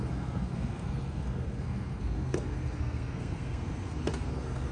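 A steady low engine hum over road-traffic noise, with a few faint clicks.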